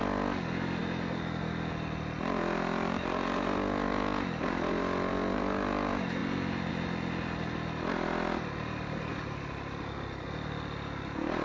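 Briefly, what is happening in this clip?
Motocross dirt bike engine under way, revving up and falling back again and again as the throttle is worked through gear changes, with some clatter from the bike over the ground.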